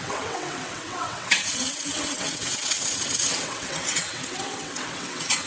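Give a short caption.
Paratha dough sizzling on a hot iron tawa, with a few clinks and scrapes of a metal spatula.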